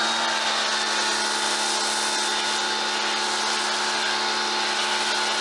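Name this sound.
pressure washer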